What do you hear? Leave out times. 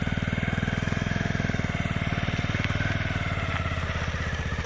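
Motorcycle engine running steadily at low revs, an even rapid putter, as the bike is ridden slowly over an icy road with the rider's feet down.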